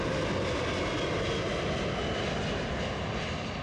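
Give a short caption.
Boeing 777-200ER jet airliner flying low overhead on final approach.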